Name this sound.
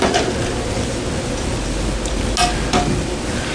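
knocks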